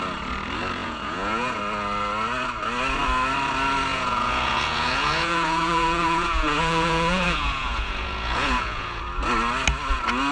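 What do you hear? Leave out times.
Off-road vehicle engine being ridden hard, its revs rising and falling again and again, with wind rumbling on the microphone.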